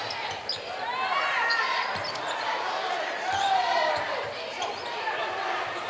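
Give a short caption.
Basketball dribbled on a hardwood gym court during play, with players' and spectators' voices echoing in the gym.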